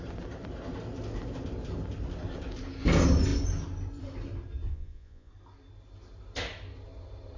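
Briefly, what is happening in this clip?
Passenger lift made by Georgi Aufzugtechnik in operation.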